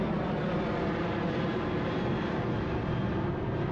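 Airliner climbing overhead just after takeoff, its engines noisy and steady.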